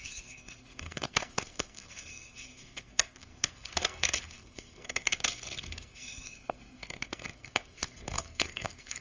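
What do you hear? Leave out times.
Knife blade shaving a block of Colift gym chalk, the edge scraping off thin flakes with a dense run of small dry crackles.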